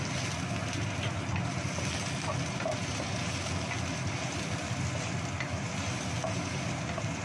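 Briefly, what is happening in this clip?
Sliced shallots and garlic sizzling in hot oil in a wok, stirred with a wooden spatula that taps and scrapes the pan now and then.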